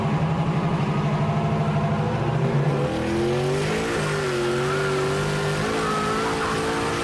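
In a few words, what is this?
car engine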